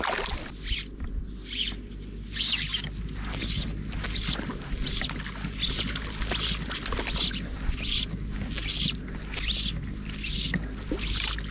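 A splash of water as a brook trout is let go from the hand, then a run of soft swishing water sounds, about two a second.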